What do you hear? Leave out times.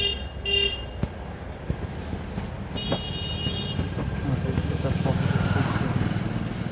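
Street traffic with vehicle horns honking.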